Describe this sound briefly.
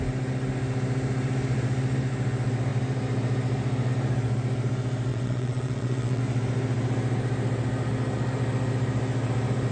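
Diamond DA40NG's Austro AE300 turbo-diesel engine and propeller at full take-off power during the take-off roll and lift-off.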